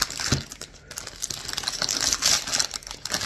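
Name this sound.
snack wrapper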